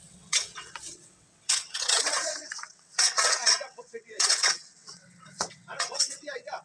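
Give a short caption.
Metal rake tines scraping and clinking against loose stones as the rake is dragged and pried through a rock pile, with rocks knocking together. The sound comes in about eight separate bursts, each starting with a sharp, ringing clink.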